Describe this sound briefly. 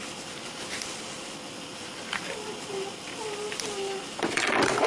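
Fingers handling a plastic model kit's wing panel and pressing masking tape onto it: scattered faint clicks, taps and rustles.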